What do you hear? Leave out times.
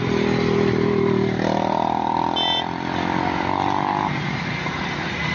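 Road traffic passing on a highway.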